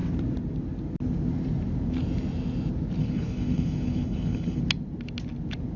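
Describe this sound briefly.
Cabin noise of a Class 222 Meridian diesel multiple unit under way: the steady low rumble and hum of its underfloor diesel engine and running gear.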